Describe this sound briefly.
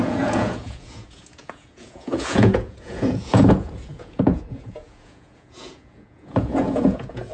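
Drill press belt-guard cover being opened and handled as the head sits on a bench top: several stretches of scraping and rubbing, with a few sharp clicks.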